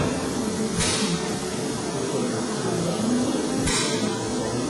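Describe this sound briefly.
Fanuc Robodrill CNC milling machine at work drilling crankshaft oil holes.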